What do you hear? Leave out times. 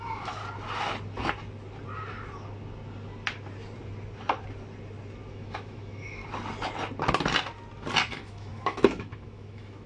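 Small metal tools and parts clinking and tapping on a hard workbench surface: about a dozen irregular short clicks and clatters.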